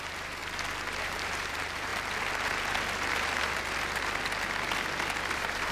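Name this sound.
audience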